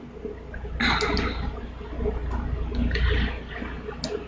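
Several faint, sharp clicks from computer controls at irregular intervals: a quick cluster of three about a second in, then single clicks spread through the rest, over a low steady hum.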